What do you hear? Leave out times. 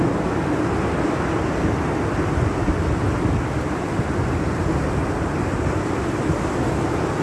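Sea surf breaking on a sandy beach, with wind on the microphone: a steady rushing noise that rises and falls only slightly.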